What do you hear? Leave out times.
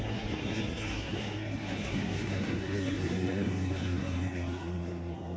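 Let L-410 Turbolet twin-turboprop airliner flying low past with a loud propeller drone.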